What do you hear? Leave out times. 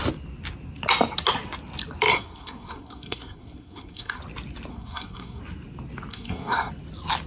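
A person chewing close to the microphone, eating spinach and pan-fried boneless milkfish (daing na bangus).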